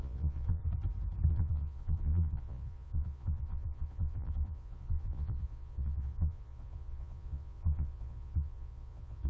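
Computer keyboard keystrokes picked up as irregular, dull low thumps and clicks, over a steady electrical hum in the recording.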